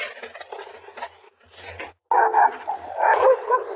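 Several dogs barking loudly at each other, starting suddenly about two seconds in.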